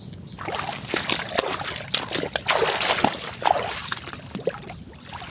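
Irregular splashing and sloshing of shallow water among water hyacinth and bamboo stakes as a person moves and works in it, with many short sharp splashes and knocks.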